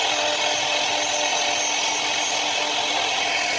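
CNC router spindle running with a small end mill cutting shapes into a wood panel: a steady whine with the hiss of the bit chipping through the wood.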